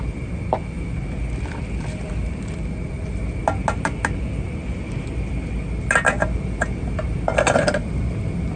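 Aluminium camping pot and metal spoon clinking and knocking as noodle soup is poured into a plastic bowl and the pot is set back on the gas stove: a few sharp clinks about four seconds in, then two louder rattling clusters around six and seven and a half seconds.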